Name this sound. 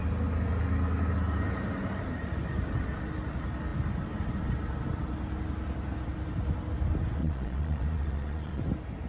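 outboard motor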